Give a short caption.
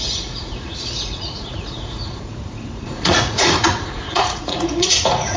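A doorknob is turned.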